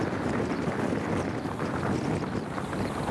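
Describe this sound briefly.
Wind rushing over a microphone held out of the window of a High Speed Train travelling at speed, with the train's steady running noise on the rails beneath it.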